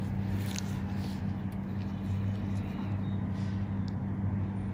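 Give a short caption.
A steady low machine hum, with a few faint short clicks scattered through it.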